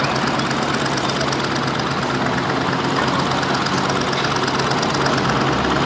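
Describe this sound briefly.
An engine running steadily, a continuous low drone with an even hiss over it.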